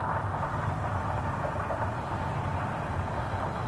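Airbus A320 jet engines at takeoff thrust during the takeoff roll: a steady, loud rushing noise with a low rumble underneath.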